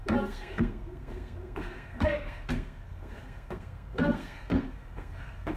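A woman's voice in short, breathless bursts, paired and about every two seconds, in time with weighted step-ups on an aerobic step. A few light knocks from her feet on the step are heard between them.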